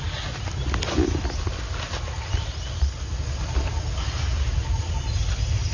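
Outdoor ambience: a steady, fluctuating low rumble, like wind on the microphone, with a few light clicks and rustles.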